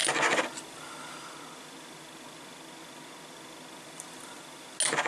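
Small hard objects clinking and clattering on a workbench: two short bursts, about half a second in and again near the end.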